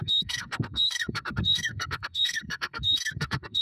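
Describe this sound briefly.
Grey francolin calling.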